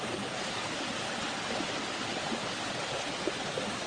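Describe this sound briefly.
A clear mountain wadi stream rushing over rocks and pouring through a narrow gap between boulders in a small cascade. It is a steady rush of water.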